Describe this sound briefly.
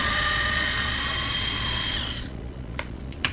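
Small cordless electric screwdriver backing out the hub screws on a stroller's rear wheel, with a steady whine.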